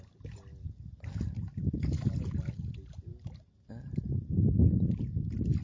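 Water sloshing and trickling around a mesh fish keepnet as it is shifted about in the water, in irregular surges with a brief lull near the middle.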